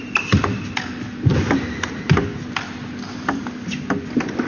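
Table tennis rally: the celluloid-type ball clicking off the players' bats and bouncing on the table, many sharp clicks at irregular intervals. One player is a defensive chopper returning her opponent's attacking shots.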